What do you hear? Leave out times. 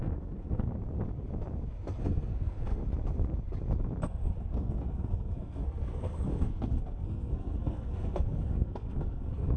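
Narrow-gauge passenger carriage of the Talyllyn Railway running along the line: a steady, loud rumble with wheels clicking over the rail joints, and a few brief faint high squeaks.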